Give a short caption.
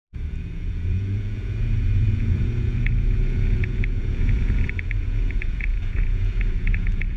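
Jeep Wrangler driving on a snowy road: a steady low rumble from the moving vehicle, with irregular runs of quick light clicks over it.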